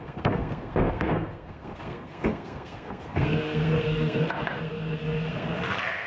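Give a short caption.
Old wooden boards knocked and set down on a wooden workbench: a series of sharp wooden knocks.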